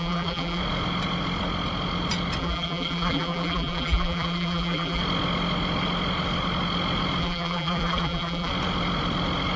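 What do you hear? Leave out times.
Heavy diesel engine idling steadily.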